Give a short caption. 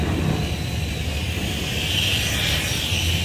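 Small micro quadcopter's motors giving a distant whine over a low rumble of wind and traffic.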